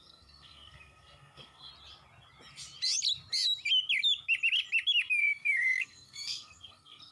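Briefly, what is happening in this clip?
Oriental magpie-robin singing.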